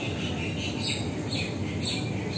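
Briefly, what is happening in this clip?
Steady low background noise with birds chirping now and then in short runs of quick repeated high notes.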